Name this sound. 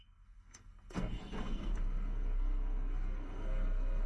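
backhoe loader engine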